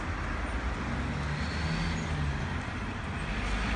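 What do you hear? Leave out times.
City street traffic.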